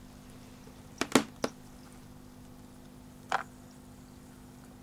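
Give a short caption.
Steady hum of a pet drinking fountain's pump, with scattered sharp clicks and clinks of ice cubes in the fountain bowl.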